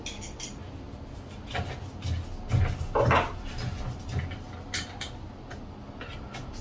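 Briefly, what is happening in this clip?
Pedal being fitted to a mountain-bike crank arm: faint scattered clicks and a few light knocks of metal parts being handled.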